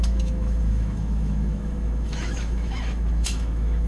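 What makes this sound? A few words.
lighter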